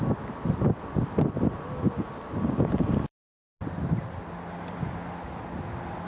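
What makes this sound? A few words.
electric train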